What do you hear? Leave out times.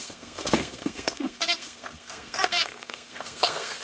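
Plush squeaky gecko toy squeaking in short, repeated bursts while a pug chews it, with scuffling of the toy's fabric between squeaks.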